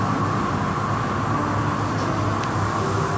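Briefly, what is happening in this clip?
Automatic car wash tunnel running, heard through the glass: spinning cloth brushes, motors and water spray make a steady mechanical din with a low hum.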